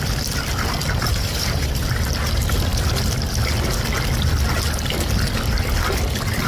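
Water trickling and lapping along the hull of a small inflatable electric boat cruising at about 4 mph, over a low steady rumble.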